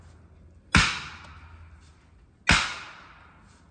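Two sharp strikes of a sledgehammer driving a fence post, about a second and a half apart, each dying away over about half a second.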